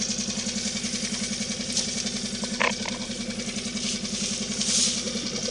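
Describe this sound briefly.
Boat engine idling steadily with a rapid even pulse, with a couple of faint clicks.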